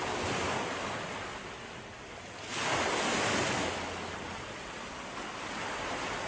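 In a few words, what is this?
ocean waves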